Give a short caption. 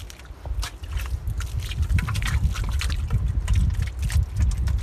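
Wet mud squelching and slapping as hands press and smooth a mud wall and feet shift in the muddy water of the hole: irregular wet squishes and clicks over a low rumble.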